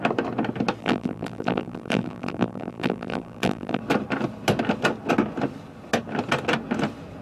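Half-inch spanner working a nut down on an RV toilet's floor-mounting bolt: a run of sharp, irregular clicks, two or three a second.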